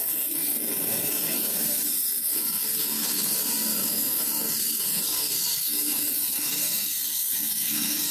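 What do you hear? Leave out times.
Oxy-fuel gas torch flame hissing steadily as it heats a bent steel drive shaft for straightening, with a faint low steady hum underneath.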